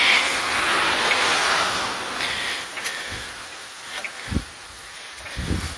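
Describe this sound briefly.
Daytona low-profile 3-ton hydraulic floor jack being pumped by its long handle to raise a car. Faint.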